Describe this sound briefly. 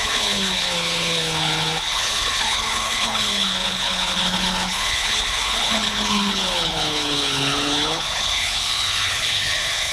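Harbor Freight corded oscillating multi-tool running with a rigid scraper blade.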